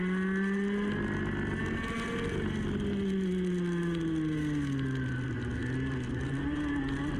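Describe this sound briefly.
Racing kart engine heard onboard, revving up along the straights and dropping off into the corners, its pitch rising and falling over and over.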